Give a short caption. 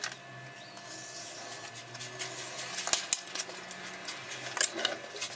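Taps and clicks of a foamcore board and steel ruler being handled on a cutting mat.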